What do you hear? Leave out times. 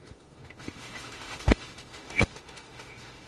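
Crunching and chewing of crisp Kurkure-type corn snacks, with rustles of the plastic snack packets: scattered short crunches.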